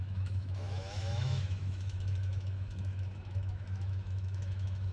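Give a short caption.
Steady low drone of the diesel engine on a railway track-laying machine running continuously.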